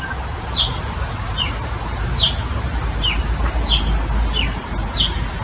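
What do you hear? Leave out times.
A small bird calling over and over outdoors.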